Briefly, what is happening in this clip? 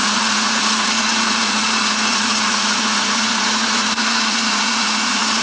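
Electric blender running at full speed, wet-grinding chopped tomatoes, mint, green chillies and onion with a little water into chutney.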